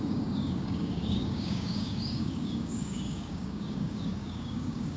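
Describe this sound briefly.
Wind buffeting the microphone with a low, uneven rumble.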